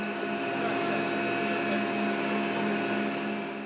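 Gas-fired boiler-house machinery running: a loud, steady drone with several constant hum tones. It fades out at the very end.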